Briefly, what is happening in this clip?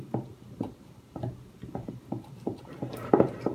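Silicone spatula stirring thick sourdough starter in a glass jar.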